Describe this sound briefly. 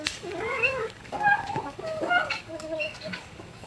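A flock of chickens, hens and roosters, clucking while feeding, with many short calls overlapping at an uneven rhythm.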